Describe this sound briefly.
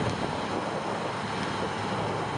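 Claas Lexion 670 combine harvester working through a crop of oats: its engine and threshing machinery run steadily under load, with a steady whine over the rumble.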